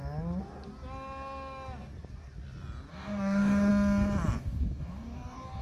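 Cattle mooing: four long calls in a row, the loudest about three seconds in.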